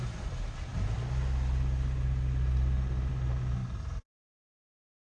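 Sailing yacht's inboard engine running under way, a steady low hum that grows louder about a second in. The sound cuts off suddenly near the end.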